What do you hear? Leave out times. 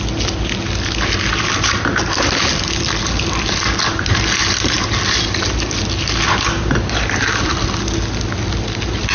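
Hands squishing and kneading slime mixed with glitter, sequins, beads and pom-poms, making irregular crinkling and crackling sounds.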